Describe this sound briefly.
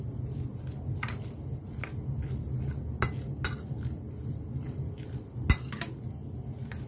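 A spoon stirring a mash of crumbled tofu, dried shrimp and spring onion into cornstarch in a glass bowl, with soft scraping and several sharp clinks of the spoon against the bowl.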